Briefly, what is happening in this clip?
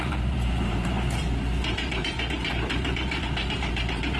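Hitachi ZX60 mini excavator's diesel engine running steadily while the machine works its boom and swings, with irregular clicking and rattling over the engine note.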